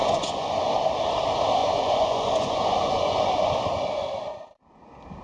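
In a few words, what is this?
train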